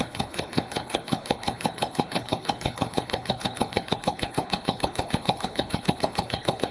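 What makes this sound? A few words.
air engine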